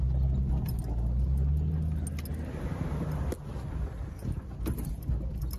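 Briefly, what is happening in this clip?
Jeep Cherokee XJ crawling over rock, heard from inside the cabin: a steady low rumble from the engine, its revs rising and falling over and over, with frequent light rattles and jingles from loose things in the cab as it jolts.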